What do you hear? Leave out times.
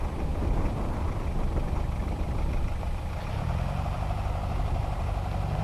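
Off-road 4x4's engine labouring as it crawls slowly through mud, under a heavy low rumble.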